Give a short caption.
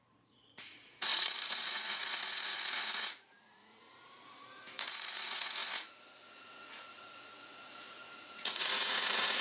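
MIG welder striking six short welds, joining steel tubes to a steel base plate.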